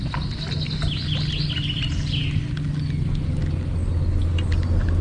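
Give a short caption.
A steady low engine drone, shifting slightly in pitch.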